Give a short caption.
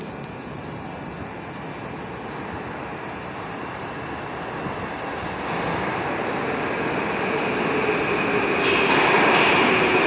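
A Moskva-2024 (81-775/776/777) metro train running in from the tunnel and along the station platform.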